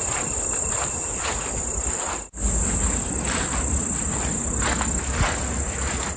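Grass insects trilling in a steady, high-pitched chorus. The sound drops out briefly twice.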